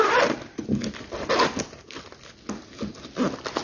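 Clear plastic mesh zip pouch, with the papers of a kit inside, crinkling and rustling in irregular bursts as it is handled and closed.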